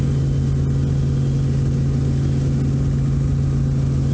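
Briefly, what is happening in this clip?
A light helicopter's engine and rotors heard from inside the cabin: a loud, steady low drone that stays unchanged through lift-off and the climb away.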